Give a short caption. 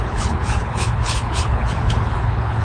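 Bristle brush scrubbing oil paint into canvas, blending wet on wet.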